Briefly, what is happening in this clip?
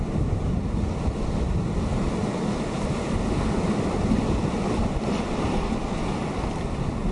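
Atlantic surf breaking on a rocky shore: a steady rush of waves and washing water with no breaks.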